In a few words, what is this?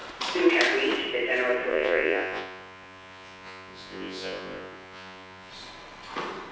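voice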